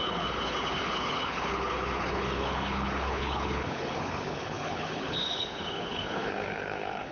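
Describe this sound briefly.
Busy street traffic with vehicle horns tooting several times, and people talking.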